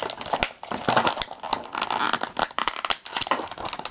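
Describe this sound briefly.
Clear plastic wrapping crinkling and crackling in the hands as a small boxed toy is unwrapped, in an irregular run of crackles.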